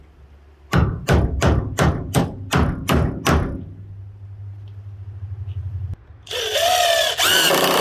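Claw hammer driving nails into salvaged pallet boards: a run of about eight sharp blows, roughly three a second. Near the end a cordless drill whines for about two seconds, driving a screw into a pallet-wood stringer.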